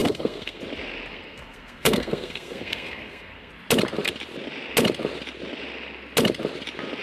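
Bolt-action precision rifle fired five times, the shots one to two seconds apart, each trailing off in a long rolling echo.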